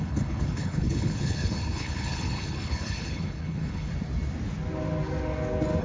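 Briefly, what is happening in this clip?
Loaded covered hopper cars of a grain train roll slowly past, with a low steady rumble and clicking of wheels over the rail joints.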